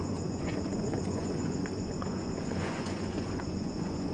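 A steady, high-pitched chorus of night insects such as crickets, in two high tones, one of them pulsing rapidly. A few faint ticks are scattered through it.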